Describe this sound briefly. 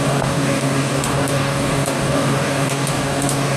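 Steady low hum of a running computer.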